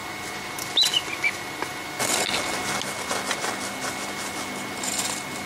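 Fledgling blue tit giving one short, high call that drops in pitch, then about a second later a brief flutter of wings as it flies up onto a wooden rail, followed by a small tick. All faint.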